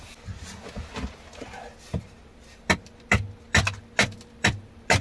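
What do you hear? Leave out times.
A hatchet chopping kindling.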